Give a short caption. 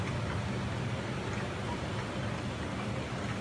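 Kopack 250 machine running steadily: a continuous mechanical hum with a low drone and faint scattered ticks.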